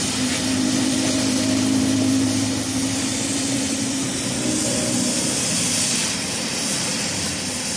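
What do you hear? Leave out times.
Oxy-fuel cutting torch hissing steadily as it cuts through the steel spindle of a truck axle housing.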